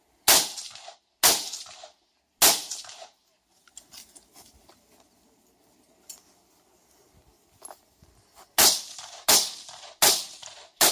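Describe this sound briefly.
Semi-automatic rifle firing a stage: three shots, a pause.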